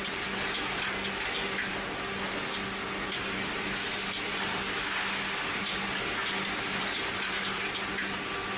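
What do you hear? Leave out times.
Automatic woven-bag packaging machine running.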